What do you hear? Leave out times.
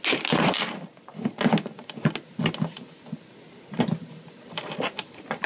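Steel dog-proof raccoon trap, its chain and a pair of pliers clinking and clattering as the trap is gripped and moved about on a workbench. The clatter comes in irregular short bursts.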